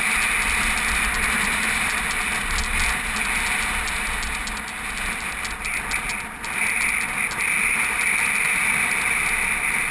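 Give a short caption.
Mountain bike rolling along a dirt fire road, heard from a camera mounted on the bike or rider: a steady rumble of wind on the microphone and tyres on dirt.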